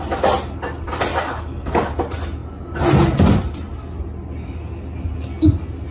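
A handful of short, sharp knocks and clatters, about one every second. The loudest is a heavier pair about three seconds in, then it goes quieter.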